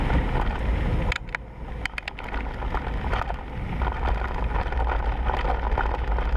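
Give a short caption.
Wind buffeting an action camera's microphone as a mountain bike rolls fast down a gravel dirt track, with tyre and frame rattle.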